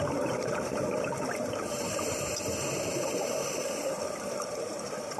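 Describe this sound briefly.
Scuba diver breathing underwater through a regulator.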